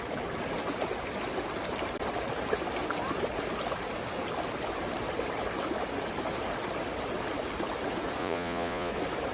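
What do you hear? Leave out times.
Spring-fed stream babbling steadily, with now and then a brief louder splash.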